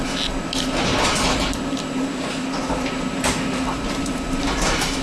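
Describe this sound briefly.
Steady hum of running bench test instruments, with scattered clicks of front-panel keys being pressed and a few louder knocks.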